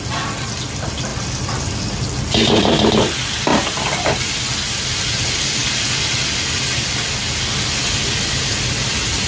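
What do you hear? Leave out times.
Seasoning pastes frying in oil in a carbon-steel wok, a steady sizzle. A metal ladle and spoon clink and scrape against the wok in short bursts a few times.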